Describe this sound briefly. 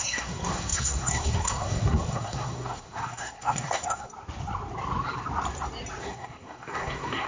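A group of dogs playing and jostling together.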